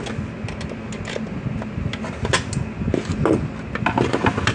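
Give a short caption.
Small clicks, taps and scrapes of needle-nose pliers and a screwdriver working the nuts on the control shafts of a red plastic fence charger housing, with the plastic case being handled.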